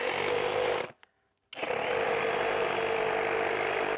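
FLEX 24V cordless reciprocating saw with a bimetal demolition blade cutting through wooden posts. It stops about a second in and starts again half a second later, then runs steadily.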